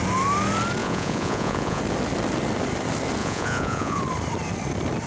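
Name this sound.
siren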